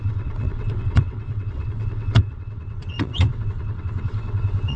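Cold carbureted Kawasaki engine of a gas EZ-GO golf cart running at low, uneven revs with the choke out as the gas pedal is pumped; it is barely revving, struggling in the cold. Several sharp knocks come through it, and the reverse warning beeper pulses faintly.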